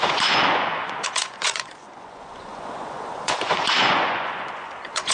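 Two shots from a Ruger American Predator bolt-action rifle in .223, about three and a half seconds apart, each followed by a long echo that fades away. Between the shots come a few sharp metallic clicks as the bolt is worked.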